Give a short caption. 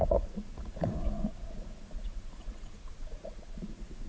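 Muffled underwater noise heard through a sealed camera housing: a low rumble with scattered dull knocks.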